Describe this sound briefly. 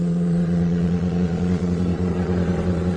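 Engine of the Meridian, a 26-foot-wingspan, 1,100-pound unmanned aircraft, running at takeoff power through its takeoff run and climb-out.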